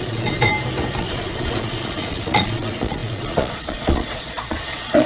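A pot of seafood stew simmering and steaming on the stove, with a steady hiss and bubble, while utensils and containers clink and knock against it a few times; the sharpest knock comes near the end.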